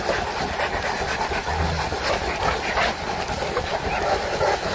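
St. Bernard dogs panting, over a steady outdoor background with scattered short clicks.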